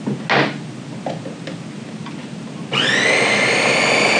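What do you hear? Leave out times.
A few knocks of handling.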